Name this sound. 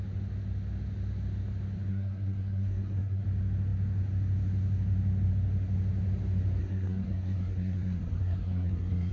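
road traffic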